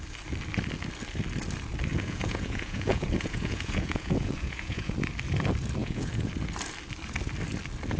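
Bicycle tyres rolling over a loose gravel path with a continuous dense crackle, under a steady rumble of wind on the microphone.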